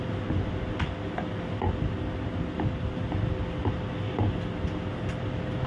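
Wooden rolling pin rolling dough on a round rolling board, with a few sharp knocks of the pin against the board, the loudest about two seconds in, over a faint steady hum.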